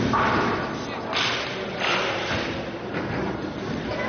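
Roller hockey sticks and puck thudding and clacking on the rink in a large hall. The loudest hit comes about a third of a second in, with further hits at about one and a half and two seconds.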